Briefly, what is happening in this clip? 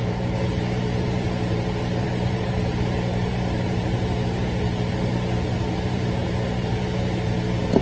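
Steady low hum of running aquarium equipment.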